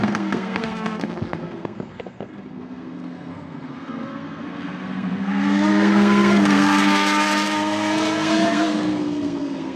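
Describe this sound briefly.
Lamborghini Huracán Super Trofeo race car's 5.2-litre naturally aspirated V10 at high revs, its pitch climbing and falling again and again. It swells to four loud surges between quieter stretches.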